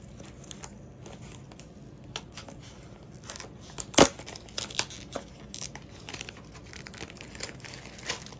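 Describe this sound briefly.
Plastic packaging crinkling and rustling as a diamond painting kit is unpacked.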